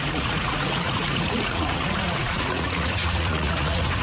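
Steady trickle of running water from a backyard garden pond.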